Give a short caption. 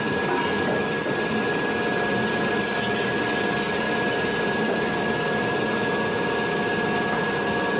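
Steady machinery running with a fast rattle.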